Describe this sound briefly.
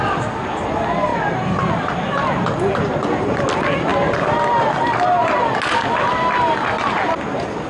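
Baseball bat striking pitched balls in batting practice.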